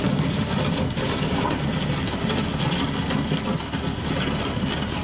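LS compact tractor's diesel engine running as the tractor pulls its box blade along the dirt driveway, growing slightly quieter as it moves away.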